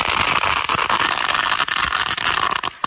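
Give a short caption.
A World-Class 500-shot firecracker strip going off in a rapid, continuous crackle of small bangs.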